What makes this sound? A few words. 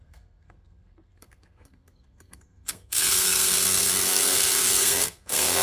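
electric ratchet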